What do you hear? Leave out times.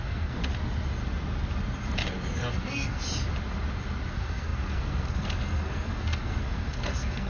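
Car cabin noise while driving slowly: a steady low rumble of the engine and tyres on the road, heard from inside the car.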